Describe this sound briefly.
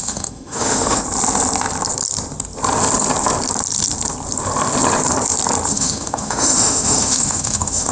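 Dried areca nuts clattering against each other in a heap: a dense, continuous rattle of many small hard clicks that starts suddenly and rises and falls unevenly.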